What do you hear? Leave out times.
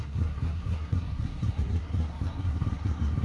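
A 4,500-lb electric winch on a side-by-side UTV pulls under heavy load, hauling a shipping container through snatch blocks, with the UTV's engine running.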